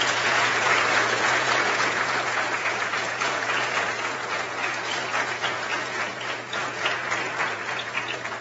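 Audience applauding, loudest at the start and slowly dying away over about ten seconds.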